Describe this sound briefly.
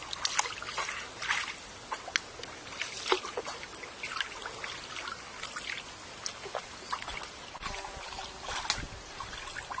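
Muddy pond water splashing and sloshing in irregular bursts as two people wade through it dragging a mosquito net.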